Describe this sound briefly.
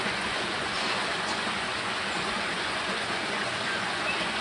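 Small spring-fed waterfall splashing out of a cave mouth over rocks into a pool: a steady rush of falling water.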